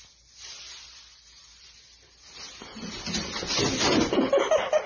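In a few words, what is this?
plastic bag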